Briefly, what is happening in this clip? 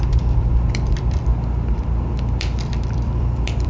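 Small angled cutters snipping the copper conductors of a Cat6a cable flush at a plug's lacing cap, one after another: a run of sharp little clicks over a steady low hum.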